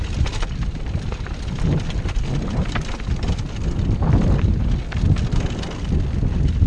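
Downhill mountain bike ridden fast over a dirt and stone singletrack, heard from a helmet-mounted camera: heavy wind rumble on the microphone with tyre crunch and irregular clicks and rattles from the bike over the rough ground.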